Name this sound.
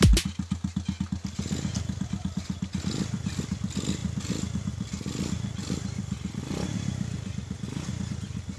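motorcycle engine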